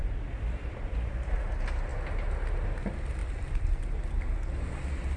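Wind buffeting the microphone outdoors, a steady low rumble.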